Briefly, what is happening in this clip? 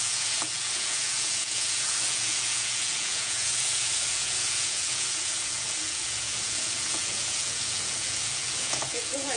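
Chopped potato, eggplant, pumpkin and gourd sizzling steadily in hot oil in an aluminium kadai. A steel spatula stirs them now and then, scraping and clicking against the pan.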